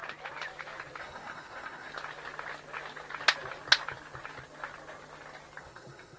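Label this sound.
applause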